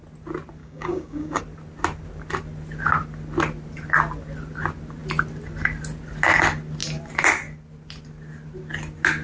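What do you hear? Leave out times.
Close-miked mouth sounds of biting and chewing soft, sauce-coated food: irregular wet smacks and clicks. A low steady hum runs underneath.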